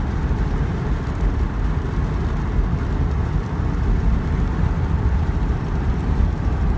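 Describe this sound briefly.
Steady road noise heard from inside a moving car: a low rumble with tyre noise from the wet pavement.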